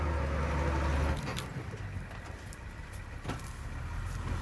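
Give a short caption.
Heavy diesel engine of earthmoving machinery running under changing load.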